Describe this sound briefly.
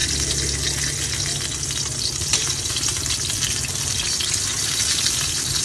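An egg frying in hot oil in a steel wok, a steady sizzle full of small crackles and pops.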